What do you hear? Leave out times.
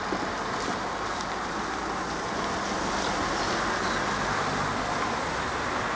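Cars driving over a level crossing with the barrier up, tyre and engine noise rising and falling.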